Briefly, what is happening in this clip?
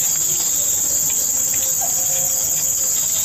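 Steady, high-pitched chorus of insects such as crickets, with scattered faint clicks and ticks over it.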